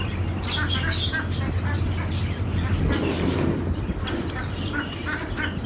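Java sparrows chirping in a cage: many short, high notes in quick succession from several birds, over a steady low hum.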